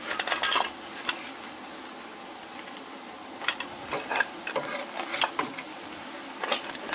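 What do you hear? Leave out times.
Scattered metal clinks and knocks of a steel caster wheel and its mounting bracket being handled and held in place.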